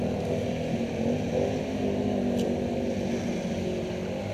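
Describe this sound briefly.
ATV (quad bike) engines revving up and down as the quads drive through shallow lake water.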